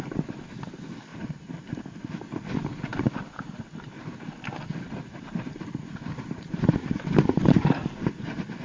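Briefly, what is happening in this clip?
Mountain bike clattering down a rough trail: many irregular sharp knocks as the tyres and frame hit rocks and roots, with the chain and bike rattling, the noise swelling and easing with the terrain.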